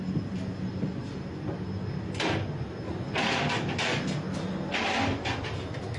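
Sliding interconnecting doors of a passenger train carriage being opened and pushed through, with a few loud, short sliding and knocking noises between about two and five seconds in. Under them runs the train's steady low rumble.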